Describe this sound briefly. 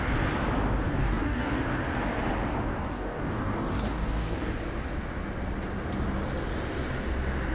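Car driving along a road: steady road and tyre noise with the engine underneath.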